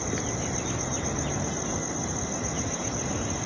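A steady, high-pitched chorus of crickets chirring unbroken, over a faint low rumble.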